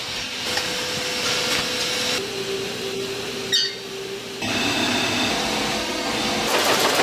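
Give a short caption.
Towel factory machinery in a run of short cuts.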